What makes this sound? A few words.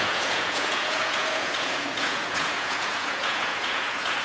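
applause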